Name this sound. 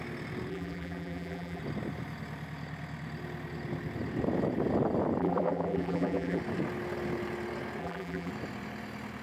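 skid steer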